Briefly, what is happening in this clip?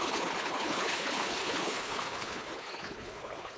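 Shallow, rocky stream rushing over stones.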